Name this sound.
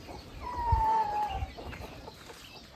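fowl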